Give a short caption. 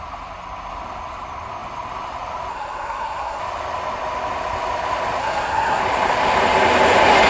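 An EN57 electric multiple unit's horn: several short toots.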